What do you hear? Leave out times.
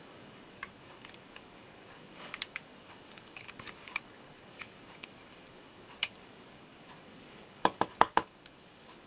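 Sharp clicks and taps of hands handling an opened Panasonic electric shaver's plastic housing and its cylindrical Ni-MH battery.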